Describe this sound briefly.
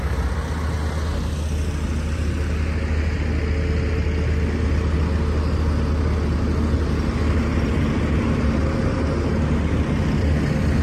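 Diesel engines of snow-removal machines running with a steady low drone.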